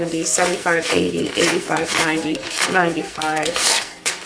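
Paper US dollar bills being counted by hand: quick crisp flicks and rubbing as notes are peeled off a stack one after another, under a soft voice.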